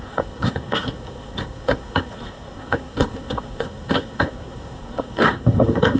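A deck of oracle cards being shuffled by hand: irregular light clicks of the cards, with one louder click about five seconds in.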